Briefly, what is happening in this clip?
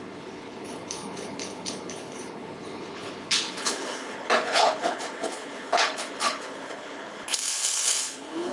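Scattered light metallic clinks and clicks of small metal parts and tools being handled, some in quick runs, over a faint steady hum.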